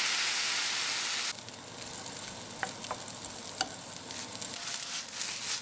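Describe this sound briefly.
Fried rice sizzling in a hot frying pan, stirred with a wooden spatula that scrapes and clicks against the pan.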